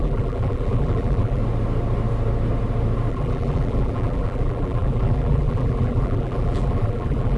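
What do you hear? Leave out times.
Mercedes-Benz Citaro G Euro 6 articulated city bus engine running steadily.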